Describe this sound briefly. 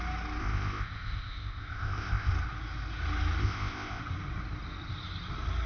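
Rental go-kart driven around an indoor track: its motor's pitch rises and falls over and over with accelerating and slowing through the corners, over a loud low rumble.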